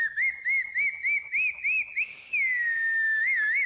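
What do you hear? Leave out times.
A small handheld whistle blown in long held notes broken by trills of quick chirps.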